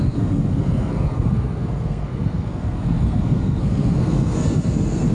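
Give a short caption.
Wind buffeting the microphone of a camera carried on a tandem paraglider in flight.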